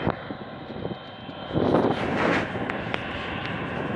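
Boeing 777-300ER's GE90-115B turbofan engines running at taxi power, heard across the airfield as a steady jet rumble with a faint high whine. A few swells of rushing noise come and go, one at the start and one about two seconds in.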